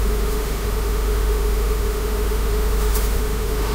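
A faint, steady single-pitched tone held without change, over a low background hum.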